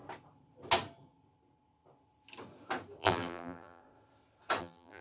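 Plastic clunks and clicks from handling a Ricoh DX2430 duplicator: its document feeder cover shutting and the paper feed tray being set up. A series of separate sharp knocks, the loudest about half a second in.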